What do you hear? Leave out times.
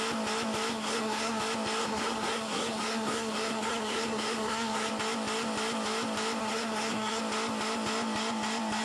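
Small Geo car engine held flat out at full revs, a loud, steady high whine that never drops, being deliberately over-revved to blow it up.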